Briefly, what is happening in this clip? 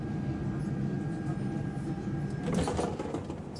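Inside a Vienna U-Bahn subway car: a steady low rumble with a thin steady tone.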